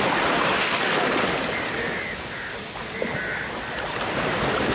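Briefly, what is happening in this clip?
Sea surf washing on a beach.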